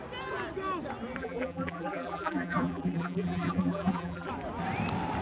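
Several voices shouting and calling over one another around a soccer pitch, picked up by the field microphones: players and spectators in the stands.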